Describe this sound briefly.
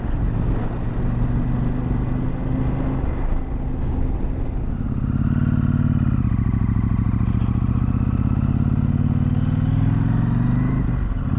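KTM 790 Adventure R's parallel-twin engine under way on the road, with a rush of wind.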